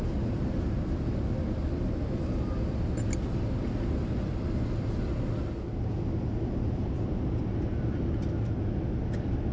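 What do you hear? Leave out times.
Steady cabin noise of a Boeing 787-9 airliner in flight: a low, even rush of airflow and engine sound.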